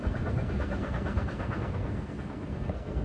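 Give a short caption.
Heritage carriage running behind steam locomotive 5917, with steady wheel-and-rail clatter and rumble heard through an open window.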